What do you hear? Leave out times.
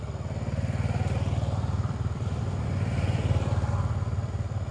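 A motorcycle passing by.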